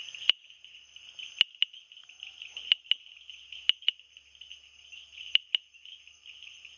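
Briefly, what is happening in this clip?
Bombay bush frog calling.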